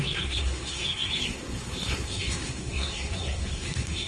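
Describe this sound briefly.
Backyard chickens: a steady run of short high peeps from chicks with some clucking from the hens, and scattered sharp clicks.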